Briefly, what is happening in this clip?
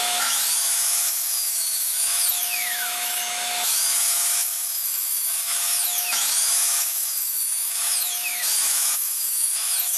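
Craftsman compound miter saw cutting 2x4 lumber, several cuts one after another, each with a falling whine, over a steady hum from the shop vacuum hooked to the saw's dust port.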